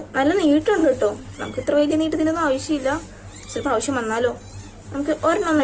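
A domestic cat meowing several times, with a person's voice alongside.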